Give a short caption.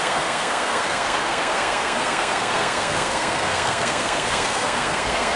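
Steady rushing noise of wind and sea water, with no clear engine tone.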